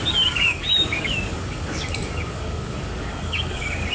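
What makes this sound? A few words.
birds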